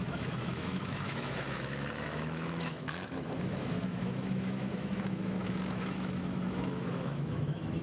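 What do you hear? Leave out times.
Engines of lowered old-school Japanese cars running and revving as they drive off one after another, the exhaust note rising and falling in pitch.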